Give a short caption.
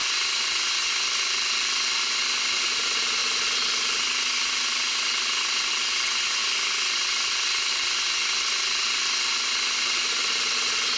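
Manual metal lathe turning a steel workpiece under automatic feed: a steady, high-pitched cutting and running noise with a few fixed tones in it, unchanging throughout.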